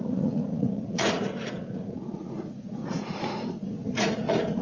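Stainless steel rib stands knocking and clinking against the metal grill grates as they are set in and ribs are loaded. There is one sharp clank about a second in and two lighter knocks near the end, over a low steady hum.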